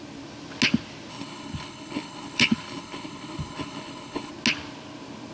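Computer mouse clicks: three sharp clicks about two seconds apart, with a few fainter ticks between, against near silence.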